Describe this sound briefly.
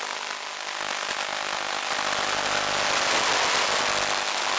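Electric motor and propeller of an FPV RC plane running steadily in flight, a buzzing drone under heavy wind rush on the onboard microphone.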